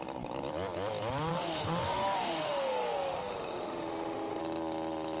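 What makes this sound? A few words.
chainsaw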